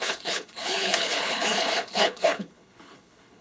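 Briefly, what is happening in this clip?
Cordless drill driving a screw through the drywall into a wooden backing strip.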